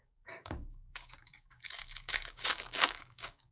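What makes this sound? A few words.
card pack wrapper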